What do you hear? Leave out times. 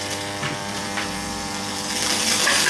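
High-voltage electric arc at a 2 kV Jacob's ladder, buzzing with a steady mains hum and a sizzling hiss.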